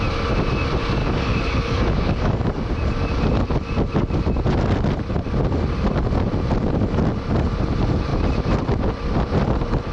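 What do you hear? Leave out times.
Strong crosswind buffeting the helmet-mounted microphone of a rider on a Yamaha Tracer 700 motorcycle at highway speed. The bike's parallel-twin engine and road noise run steadily underneath.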